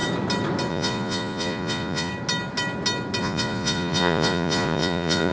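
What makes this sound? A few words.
crossing bell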